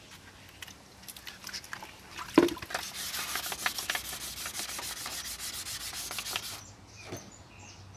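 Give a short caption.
Sandpaper rubbed by hand over a Honda Civic's plastic headlight lens in rapid back-and-forth strokes, to sand off the cloudy, yellowed surface. The sanding comes in two long spells with a short pause of scattered clicks between them.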